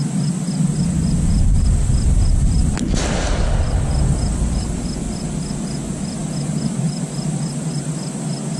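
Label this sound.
rifle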